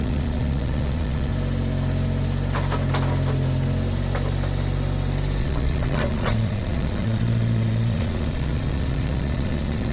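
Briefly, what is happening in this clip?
Mini excavator engine running steadily under digging work, its pitch dipping briefly now and then as the hydraulics take load. A few knocks from the bucket working the soil and stones.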